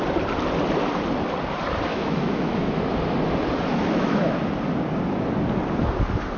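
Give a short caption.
Sea surf and wind buffeting the microphone, a steady low rush.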